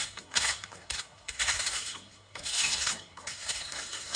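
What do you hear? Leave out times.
Rocking mezzaluna knife cutting through a crispy baked potato slab, the blade crunching through the crust and knocking on the metal baking tray under the parchment, in a series of uneven strokes.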